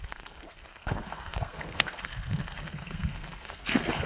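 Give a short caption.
Canoe paddle strokes swishing through lake water.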